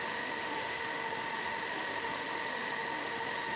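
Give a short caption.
Air compressor running steadily for a spray gun, a constant motor hum with a high hiss over it.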